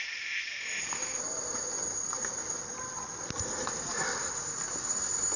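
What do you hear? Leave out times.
Rainforest insects calling: one steady, high-pitched trill that shifts pitch slightly a few times and grows louder.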